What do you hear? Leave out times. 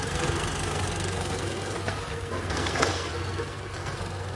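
Small scooter engine running steadily as the scooter, converted with two rear wheels, is ridden over rough dirt.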